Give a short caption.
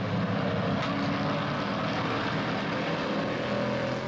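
A pack of hobby-class pickup race trucks racing at full throttle on an oval track from the green flag onward, their engines blending into one loud, continuous drone that rises and falls a little as the field comes around.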